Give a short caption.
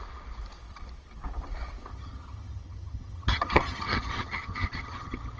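Sea water splashing and lapping against a small outrigger boat's hull and outrigger floats in a choppy sea, over a steady low rumble.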